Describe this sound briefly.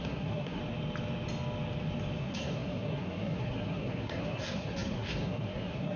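Close-up mukbang eating sounds: wet mouth noises while picking at and eating fried fish by hand, with about ten short clicks and taps against a plate.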